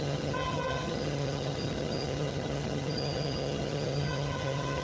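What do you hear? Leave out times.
Horn tooting over a steady low rumble.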